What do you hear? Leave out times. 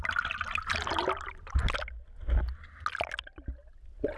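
Water gurgling and sloshing around a camera held just below the surface, over a steady low rumble, with several loud bursts of splashing.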